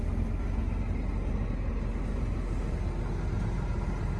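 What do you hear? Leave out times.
John Deere 7820 tractor's diesel engine running steadily, heard from inside the cab.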